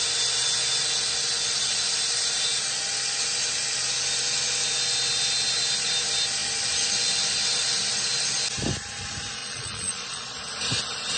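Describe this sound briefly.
Angle grinder running steadily, its disc grinding a steel bar with a high hiss and a steady motor whine, with a few brief knocks as the work shifts against the disc.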